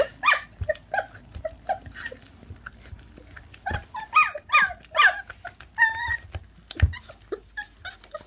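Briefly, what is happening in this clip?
Young puppies tearing and chewing raw meat, with many small wet clicks of chewing throughout.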